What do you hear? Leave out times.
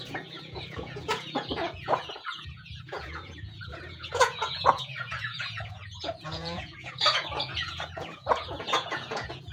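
A flock of chickens clucking in short, scattered calls as they peck and feed.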